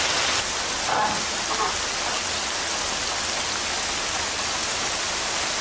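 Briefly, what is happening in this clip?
Heavy rain falling steadily with thunder.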